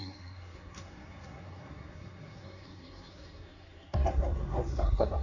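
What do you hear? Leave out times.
A few faint small-bird chirps.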